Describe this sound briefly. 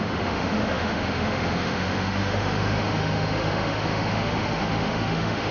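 New Holland TT75A tractor's diesel engine running steadily at low speed while the tractor is driven, its engine speed shifting slightly a few times.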